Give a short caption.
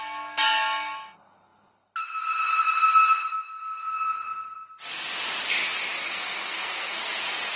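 Two ringing notes.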